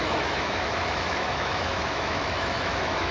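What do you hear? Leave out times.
Steady background din of a roadside bus rest stop: a constant low rumble under an even hiss.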